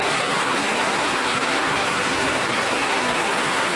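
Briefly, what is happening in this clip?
Creek water rushing over rocks and a low ledge in a steady, unbroken whitewater rush.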